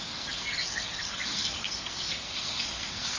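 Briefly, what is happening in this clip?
Many small songbirds singing at once in a dawn chorus: dense overlapping chirps and trills.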